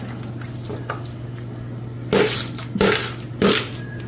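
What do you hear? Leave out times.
Metal spoon scraping a thick potato-and-cheese mixture out of a plastic mixing bowl into a foil pan.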